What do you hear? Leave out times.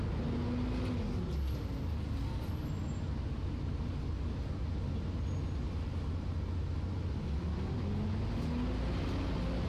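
Volvo B7TL double-decker bus's six-cylinder diesel engine running under way, a steady low drone heard from the upper deck.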